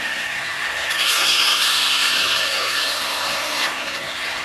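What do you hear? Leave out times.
Dremel-style rotary nail grinder running with a steady whine.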